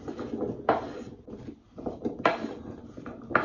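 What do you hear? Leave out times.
Diced raw potatoes scraped off a wooden chopping board with a wooden spatula and tumbling into a cooking pot: soft knocks and clatter.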